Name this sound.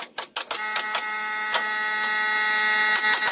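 nail gun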